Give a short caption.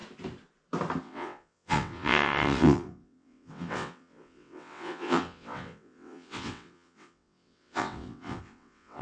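Plastic cake carriers and food storage containers being handled and set down on cupboard shelves: irregular knocks and clatters of plastic.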